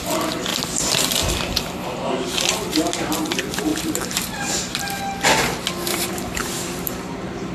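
Scattered small clicks and crinkles of a jelly bean bag being handled as a bean is picked out, with a brief rustle about five seconds in. Faint voices and a low steady hum sit underneath.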